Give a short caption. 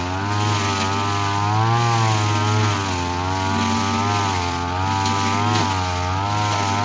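Yasuka backpack brush cutter running steadily while cutting grass and weeds.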